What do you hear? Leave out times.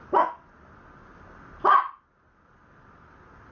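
Maltese puppy barking.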